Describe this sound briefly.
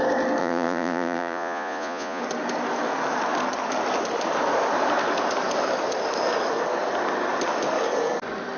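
Gauge 1 (1:32 scale) model train running on the layout.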